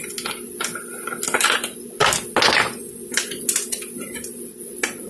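Plastic squeeze bottle of mustard being opened by hand: scattered clicks and cracks as the cap is twisted and worked off, the loudest a little past two seconds in, over a faint steady hum.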